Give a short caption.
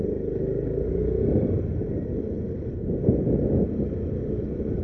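Motorcycle engine running while riding slowly, its pitch rising and falling with the throttle.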